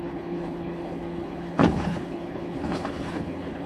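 Handling noise from an air stone and air tubing being fitted and laid in a plastic tote: one sharp knock about two seconds in, then a few lighter taps and rustles, under a steady low hum.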